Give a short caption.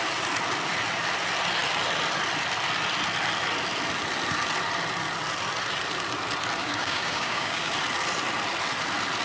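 G-scale model train rolling along outdoor track, heard from on board the caboose: a steady whirring of wheels and drive with a faint steady whine.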